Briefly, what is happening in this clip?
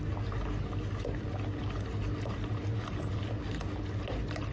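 A silicone-coated balloon whisk beating a liquid cocoa mixture in a granite-coated pot, making a steady wet swishing.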